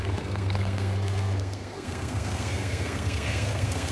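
4060 Faster CO2 laser engraver running a high-speed raster engraving job, its motors sweeping the laser head back and forth: a steady low hum with a rapid rhythmic pulse that dips briefly about two seconds in.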